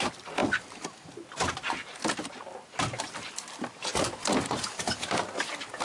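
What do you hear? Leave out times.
A school of black rockfish splashing as they boil at the water's surface.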